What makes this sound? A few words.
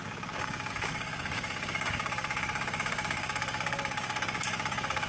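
walk-behind tractor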